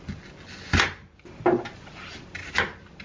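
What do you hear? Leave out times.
Kitchen clatter: a series of sharp knocks as containers and a bowl are set down on a wooden cutting board.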